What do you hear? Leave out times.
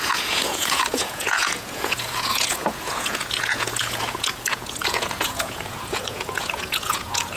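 Two people eating braised beef hooves held in their hands: biting and chewing the soft meat and skin, with many irregular short wet clicks of mouth sounds.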